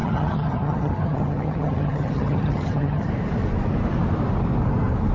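Steady low rumble of a car driving along a highway, heard from inside the cabin: tyre, engine and wind noise.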